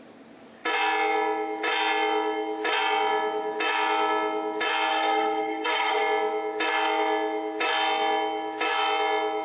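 A bell tolling, struck nine times at about one stroke a second from just over half a second in, each stroke at the same pitch and ringing on into the next.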